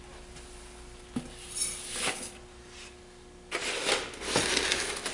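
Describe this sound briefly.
Dry Epsom-salt bath salts poured from a scoop into a large glass jar: three hissing pours of granules, with sharp knocks and clinks of the scoop against the jar between them.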